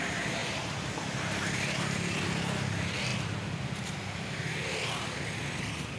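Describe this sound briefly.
Roadside traffic noise.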